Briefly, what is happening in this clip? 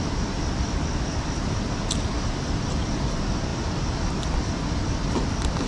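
Steady background rushing noise with a few faint clicks.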